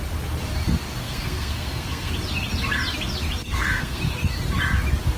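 Birds calling in the open over a low rumble of wind on the microphone: runs of short, high chirps, and in the second half several harsh calls about a second apart.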